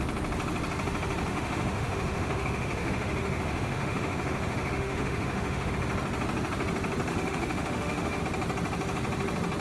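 Belt-driven rice mill machinery running steadily, with grain pouring through the machines.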